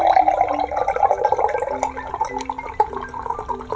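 A person drinking milk: a continuous wet, liquid sound with small ticks.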